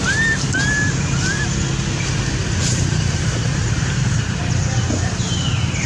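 Infant long-tailed macaque giving thin, whistle-like coo calls: one held note, then three short arched ones in quick succession, and a falling call near the end, over a steady low rumble.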